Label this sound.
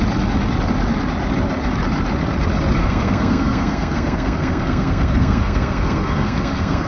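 outboard motor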